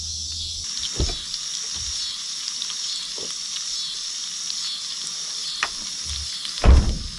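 Wagyu strip steak sizzling as it fries in a pan, with crickets chirping steadily. A single loud thump about six and a half seconds in.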